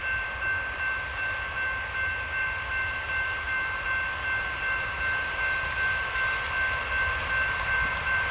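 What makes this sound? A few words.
crossing bell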